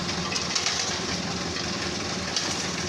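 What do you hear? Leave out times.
Nutmeg shelling machine running with a steady drive hum while nutmeg seeds rattle and crack inside it as their shells are broken, giving a dense crackling over the hum.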